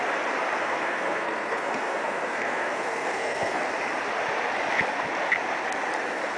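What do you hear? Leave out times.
Shallow, fast river rushing over rocks: a steady hiss of white water, close to the microphone.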